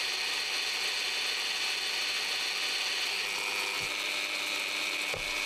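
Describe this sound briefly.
Drill press running steadily with a 5 mm twist bit boring out the brass rivet of a fishing reel's handle knob.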